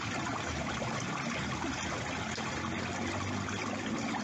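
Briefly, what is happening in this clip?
Shallow stream flowing steadily: a soft, even trickling rush of water.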